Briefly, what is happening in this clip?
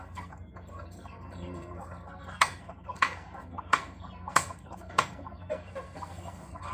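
Chickens and Muscovy ducks feeding.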